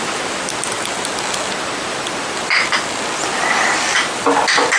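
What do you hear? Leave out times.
Lego minifigure pieces clicking as they are handled and set down on a table: a few faint plastic clicks.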